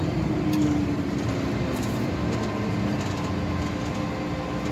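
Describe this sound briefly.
MTR M-Train electric multiple unit slowing as it runs into a station platform, heard from inside the car: a steady rumble with a faint hum.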